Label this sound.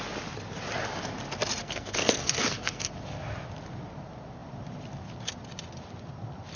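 hose clamps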